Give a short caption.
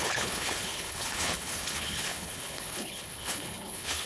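Corn husks rustling and crackling in irregular handfuls as they are gathered and laid around plants as mulch, over a steady high insect whine.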